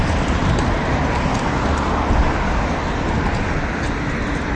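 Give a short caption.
City street ambience.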